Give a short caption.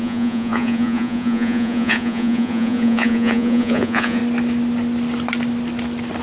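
Scattered short clicks and snaps from a dog playing fetch with sticks, catching and mouthing them, over a steady low hum.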